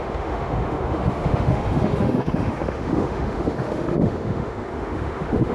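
Strong gusty wind buffeting the phone's microphone, over the low rumble of street traffic.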